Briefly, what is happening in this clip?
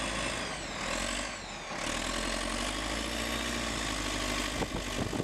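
Caterpillar 936F wheel loader's diesel engine running and revving up and down as the machine drives and works its bucket.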